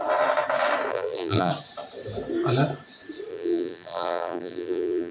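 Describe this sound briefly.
Soft, low bird cooing, repeated several times.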